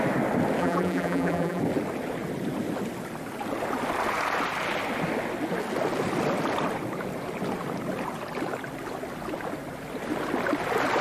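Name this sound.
ocean waves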